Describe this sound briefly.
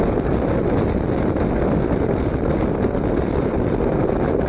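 Steady wind rush and buffeting on the microphone of a motorcycle's onboard camera at road speed, with the bike cruising in sixth gear.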